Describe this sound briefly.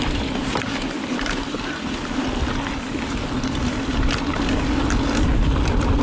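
Mountain bike descending a dirt and rock trail: heavy rumble of wind on the microphone and tyres over the ground, with scattered clattering as the bike rattles over rough spots.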